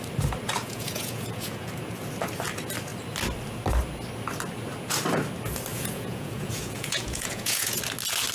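A few scattered light clicks and taps of cards and packs being handled, then, about seven and a half seconds in, a dense run of crinkling and tearing as a foil trading-card pack wrapper is ripped open.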